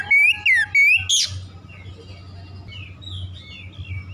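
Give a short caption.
Oriental magpie-robin (kacer) singing.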